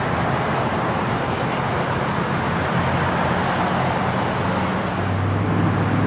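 Steady rumble of distant engines over an even background hiss, with a low hum that grows stronger about five seconds in.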